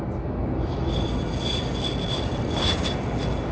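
Steady grocery-store room noise, a low hum, with a thin high-pitched squeal that comes and goes from about half a second in, and a short click about two and a half seconds in.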